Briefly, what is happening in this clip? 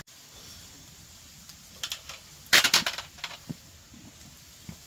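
Chickens.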